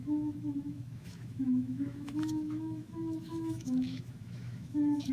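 A woman humming a tune with her mouth closed, holding long notes that step up and down in pitch.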